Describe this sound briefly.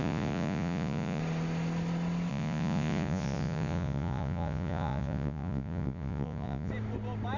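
Turbocharged VW Gol's engine heard from inside the cabin, pulling hard through the gears.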